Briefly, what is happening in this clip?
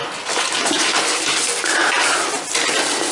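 Alcohol wipe being rubbed back and forth over the painted metal roof of a Nissan Navara NP300 pickup, a quiet scratchy rubbing. The surface is being cleaned of polish and grease before adhesive bonding.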